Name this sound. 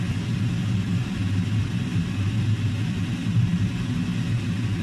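frying pan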